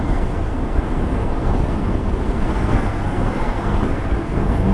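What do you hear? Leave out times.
Hero Xpulse 200 single-cylinder motorcycle engine running steadily while the bike is ridden at road speed, under heavy wind rush on the rider's microphone.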